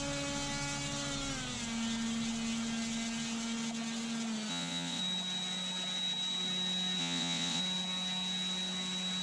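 Small hand-held motor spinning a propeller in open air, a steady humming drone. Its pitch steps down about a second in and again about four seconds in, when a thin high whine joins it.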